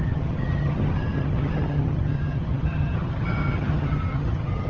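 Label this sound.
variometer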